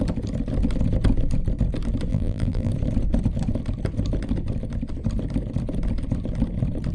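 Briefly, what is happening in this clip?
Steady typing on an Ergodox split keyboard with an acrylic case and lubed MX Zilent silent switches (MX Silent Red stems in Zealios housings, 63.5 g springs).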